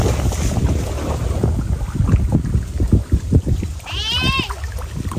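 Wind rumbling on the microphone, with handling knocks throughout. About four seconds in, a dog gives a short high whine that rises and falls.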